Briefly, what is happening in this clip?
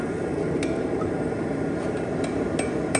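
Blacksmith's hand hammer striking hot steel on an anvil in bursts of quick, evenly paced blows, each strike ringing.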